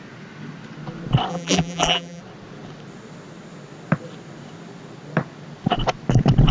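Scattered clicks of a computer mouse and keyboard. There are a few single clicks, then a quick run of clicks near the end.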